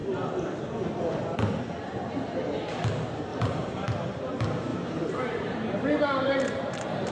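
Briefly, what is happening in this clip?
Live high school basketball game in an echoing gym: a basketball bouncing on the hardwood, players' sneakers and calls, and people shouting and talking throughout.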